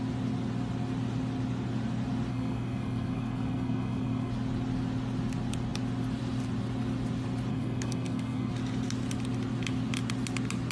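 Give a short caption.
A steady low hum of shop machinery.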